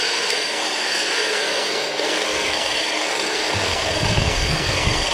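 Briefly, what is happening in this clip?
Atlas 40-volt cordless hedge trimmer running steadily, its blades cutting through shrub branches.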